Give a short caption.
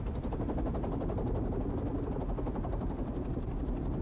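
Small two-bladed wind turbine rotor spinning fast in a shrouded ring of vanes, a steady rapid whirring chop of the blades in rushing air.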